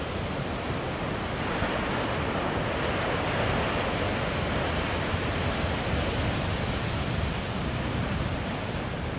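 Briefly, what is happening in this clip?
Heavy Pacific surf breaking on a rocky shore: a steady, dense rush of breaking waves and churning whitewater.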